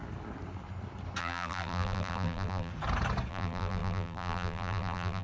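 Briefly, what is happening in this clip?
2001 Dodge Ram's 24-valve Cummins inline-six diesel running rough and clattering after a cold start at 12 degrees without a block heater.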